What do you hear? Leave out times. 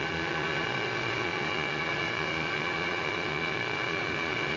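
Speedboat engine running steadily under way.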